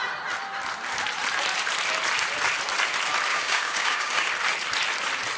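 Audience applause: many hands clapping steadily after a comedy punchline.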